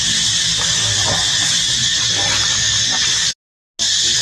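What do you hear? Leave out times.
Steady, high-pitched insect chorus that drones on evenly.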